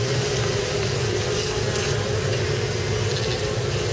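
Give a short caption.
Steady buzzing hum of honeybees around an opened hive.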